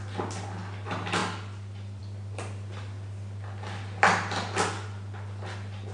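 Hands working the cables at an electric scooter's stem: a scatter of short clicks and rustles, with the two loudest a little past halfway, over a steady low hum.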